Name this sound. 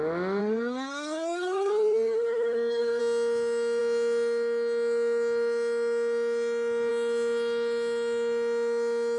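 warning siren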